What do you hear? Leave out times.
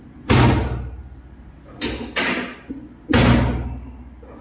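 Chiropractic drop table dropping under thrusts on the mid back.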